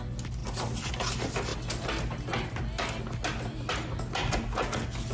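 Soft footsteps of platform-soled slip-on sneakers on a plastic carpet-protector runner: faint light taps and clicks, a few a second.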